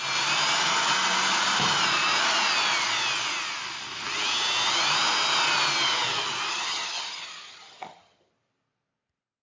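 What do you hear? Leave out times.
Electric hand drill running and boring into plastic, its motor whine rising and falling in pitch as the speed changes.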